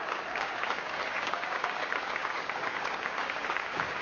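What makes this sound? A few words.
audience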